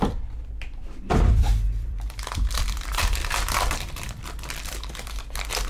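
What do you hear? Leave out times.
Foil trading-card pack wrappers crinkling and rustling as the packs are handled and torn open.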